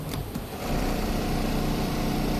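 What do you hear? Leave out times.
Industrial programmable pattern sewing machine running as it stitches leather.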